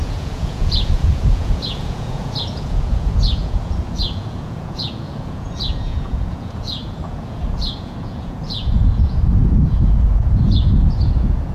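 Random orbital sander running over wooden boards: a low rumbling hiss, heavier for a few seconds near the end, with a short high falling chirp repeating about every half second over it.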